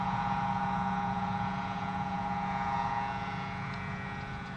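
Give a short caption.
John Deere 7750i self-propelled forage harvester chopping grass alongside a New Holland tractor pulling a trailer.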